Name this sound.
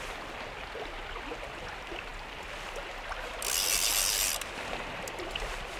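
fishing reel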